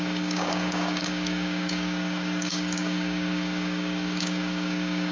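A few faint, scattered computer mouse clicks, one sharper click near the middle, over a steady low hum.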